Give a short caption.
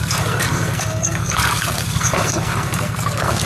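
Water splashing and trickling around a fishing net being hauled through shallow pond water, fish thrashing in the net, over a steady low drone.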